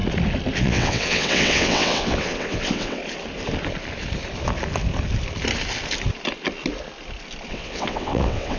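Mountain bike rolling downhill over dry leaves and dirt on a forest singletrack: steady tyre noise with wind rumble on the microphone, and a quick cluster of sharp clicks and knocks from the bike about two-thirds of the way through.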